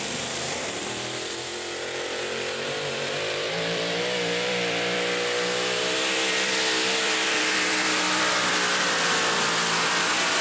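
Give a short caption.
Pulling truck's engine at full throttle as it hauls a weight-transfer sled down the track. The engine note climbs a little.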